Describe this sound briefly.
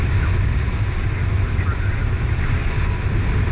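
Wind rushing over the microphone of a camera on a paraglider in flight: a steady low rumble with a hiss above it.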